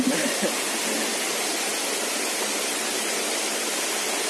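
Small waterfall and a shallow rocky stream rushing, a steady even water noise.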